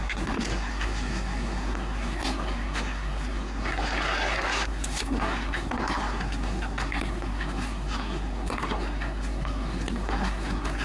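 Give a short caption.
Tennis rally on a clay court.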